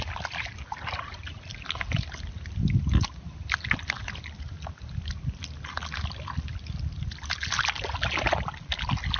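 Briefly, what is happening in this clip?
Hands and feet squelching and sloshing through wet mud and shallow water, in irregular bursts, as the mud is dug through by hand.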